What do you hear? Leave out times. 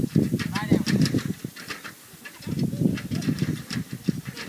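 Young Holstein cattle bawling.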